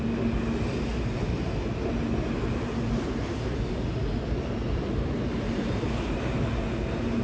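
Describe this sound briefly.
New York City subway M train of stainless-steel cars pulling out along the platform and gathering speed: a steady rumble of wheels on rails that grows slowly louder.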